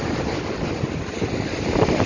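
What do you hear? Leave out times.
Small sea waves washing and breaking on a sandy beach, with wind buffeting the microphone in an uneven low rumble.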